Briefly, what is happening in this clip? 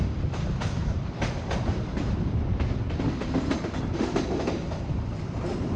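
Passenger train coach rolling into its terminus station, wheels clacking over the track.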